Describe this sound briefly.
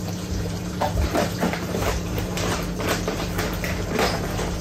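Elderly long-haired dachshund eating soft homemade food from a bowl.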